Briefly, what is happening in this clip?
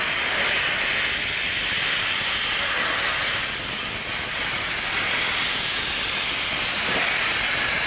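Steam locomotive venting steam.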